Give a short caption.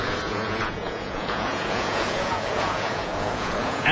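Two-stroke motocross race bikes running on the circuit, their engine notes rising and falling as riders open and close the throttle.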